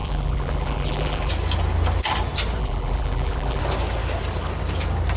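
Water washing against a fishing boat's hull over a steady low rumble, with a sharp knock about two seconds in.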